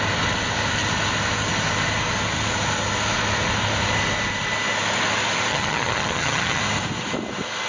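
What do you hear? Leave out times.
Case IH 9120 Axial-Flow combine harvester running under load while cutting wheat.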